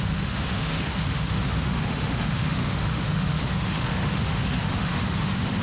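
Steady rushing background noise with a low rumble underneath, unchanging throughout.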